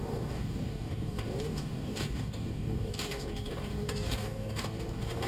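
In-cabin sound of a Subaru STI rally car's turbocharged flat-four engine on a gravel road, its note dropping away as the car brakes for a corner and returning steady about halfway through. Continuous tyre and road rumble, with several sharp knocks of loose gravel striking the underbody.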